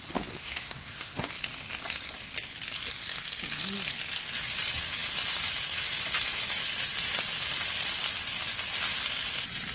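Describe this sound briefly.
Pork chops and pork belly sizzling in their fat on a hot round griddle pan. A steady dense sizzle with scattered sharp pops.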